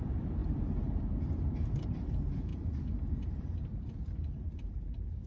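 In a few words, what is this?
car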